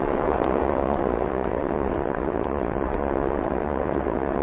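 A steady low rushing noise, with faint ticks scattered through it at irregular intervals.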